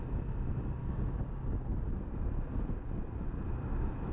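Steady wind rush and road noise on a moving motorcycle, with a Kawasaki Versys 650's parallel-twin engine running under it. The engine is held at low revs because it is still being run in.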